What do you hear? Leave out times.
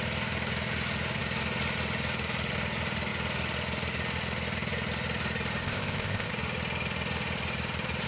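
Liugong excavators' rock-drill attachments drilling into rock, with the excavators' diesel engines running: a steady, unbroken mechanical din with a rapid hammering underneath.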